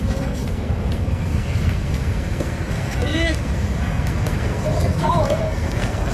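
Children's short calls, twice, over a steady low rumble.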